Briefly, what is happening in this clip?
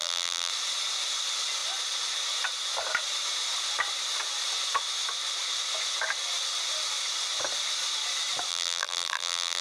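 Vertical band sawmill blade cutting lengthwise through a large log: a steady, loud high-pitched hiss with a whining tone.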